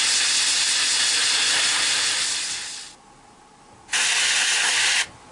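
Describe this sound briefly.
Airbrush spraying paint.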